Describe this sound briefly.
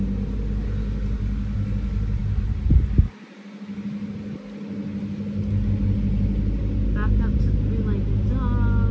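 Low, steady rumble of a motor vehicle engine running nearby, its pitch shifting a little now and then, with a few short high chirps over it.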